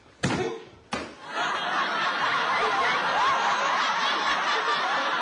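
A sharp hit with a short cry about half a second in and another sharp sound a second in, then a crowd bursting into loud, sustained laughter and chatter.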